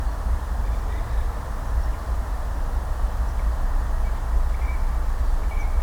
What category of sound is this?
Soundscapes > Nature